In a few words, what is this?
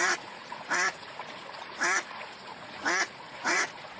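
duck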